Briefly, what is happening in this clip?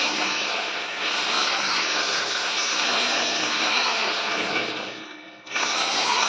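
Corded electric drill running under load, boring through a PVC wall panel into the wall behind.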